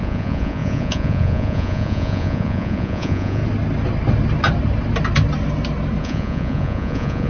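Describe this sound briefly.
Tractor engine running, heard from inside the cab, with scattered rattles and clicks.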